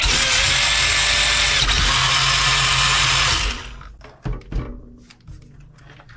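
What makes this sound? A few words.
RC car motor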